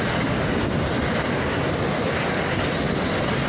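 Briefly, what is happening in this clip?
A container freight train hauled by an FS E652 electric locomotive approaches.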